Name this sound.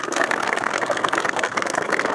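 tractor engine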